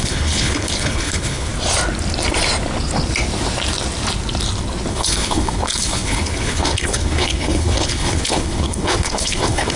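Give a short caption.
Close-miked eating sounds of two people eating rice and curry with their hands: steady chewing with many small crunches and clicks.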